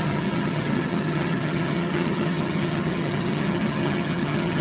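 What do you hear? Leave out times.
Kubota DC-108X combine harvester's diesel engine running steadily as the machine cuts rice, a constant even drone with no sudden knocks or changes.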